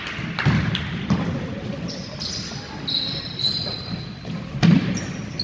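Basketball bouncing on a hardwood gym floor in a few irregular thuds, the loudest near the end, with short high squeaks from players' sneakers partway through.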